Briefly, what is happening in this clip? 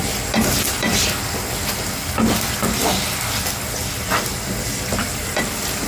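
Wooden spatula stirring chilli con carne in a frying pan, with irregular scrapes and knocks against the pan over the steady sizzle of the simmering mince-and-tomato sauce.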